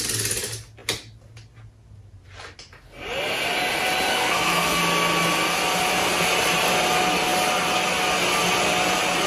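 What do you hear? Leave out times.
A few quiet handling clicks.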